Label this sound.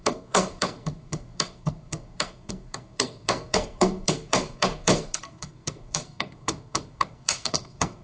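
LEGO bricks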